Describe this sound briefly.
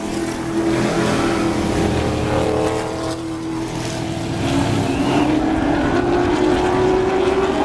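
A pack of late model stock cars racing on a paved oval, their V8 engines running hard.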